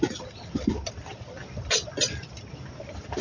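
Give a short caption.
Scattered sharp clicks and knocks from plastic plant pots being handled on a wooden potting bench.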